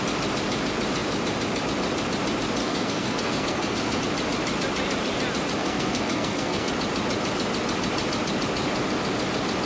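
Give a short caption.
Three-station high-speed bolt former (cold heading machine) running at about 415 pieces per minute while heading alloy socket cap screws: a loud, steady, rapid mechanical clatter.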